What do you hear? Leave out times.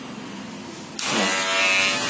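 A few sharp clicks and snips as excess tape is trimmed with scissors and the clipper is handled.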